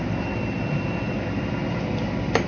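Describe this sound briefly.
Steady machinery hum.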